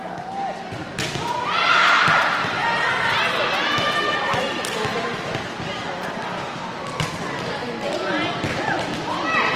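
Volleyballs being hit and bouncing on a gym floor, a sharp knock every second or two, mixed with girls' voices shouting and calling out, loudest from about one to five seconds in.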